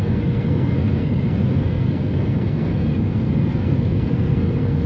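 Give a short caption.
Steady cabin noise of an Airbus A321neo in descent: engine drone and the rush of air over the fuselage, heavy in the low end.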